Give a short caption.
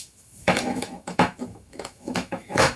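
Plastic tubes and clamps of a Q-Snap embroidery frame being handled and fitted together: a run of short clicks and knocks.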